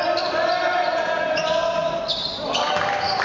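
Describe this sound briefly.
A basketball bouncing on a hardwood court during play, with voices ringing through a large hall.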